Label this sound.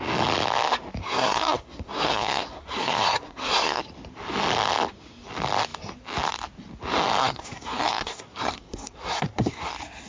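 cornstarch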